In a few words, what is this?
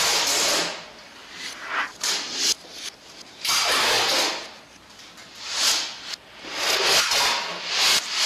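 adhesive tape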